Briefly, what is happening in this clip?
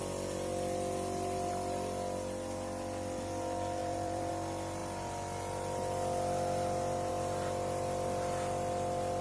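Plaster-spraying apparatus running: a steady machine hum under the hiss of a hopper spray gun blowing travertine-texture plaster onto a wall.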